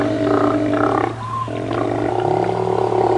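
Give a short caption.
Steller sea lions roaring: long, continuous roars that overlap one another.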